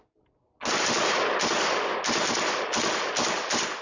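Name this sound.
rifle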